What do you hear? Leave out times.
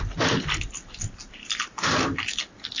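Close-miked chewing of soft steamed dumplings: wet mouth clicks and smacks throughout.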